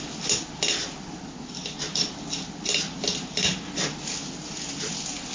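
Fillet knife cutting through a large corvina along its backbone: faint, irregular crisp clicks and scrapes from the blade working against the bones, the sharpest about half a second in and again about three and a half seconds in.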